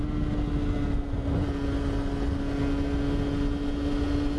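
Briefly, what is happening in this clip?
Rieju MRT 50cc two-stroke motorcycle engine, with its stock exhaust derestricted, running under steady throttle while riding.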